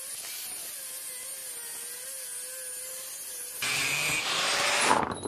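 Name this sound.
power tool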